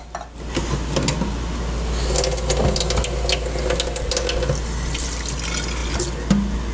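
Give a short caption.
Glassware and dishes clink.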